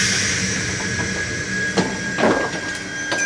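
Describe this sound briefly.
Electric passenger train coming to a stop at a platform.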